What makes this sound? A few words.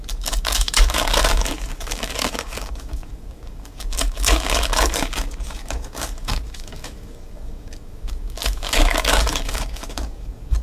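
foil wrapper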